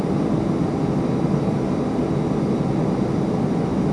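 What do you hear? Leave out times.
Business jet's turbofan engines running at low power as it taxis slowly on the runway: a steady, unchanging jet hum.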